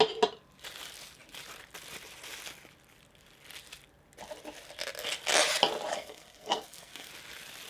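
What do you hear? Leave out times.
Bubble wrap crinkling and rustling in irregular bursts as a small figure is unwrapped from it by hand.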